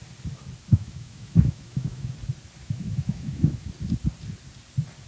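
Microphone handling noise: irregular low thumps and knocks as a lectern microphone is adjusted on its stand and lifted off it, the strongest knocks about a second in.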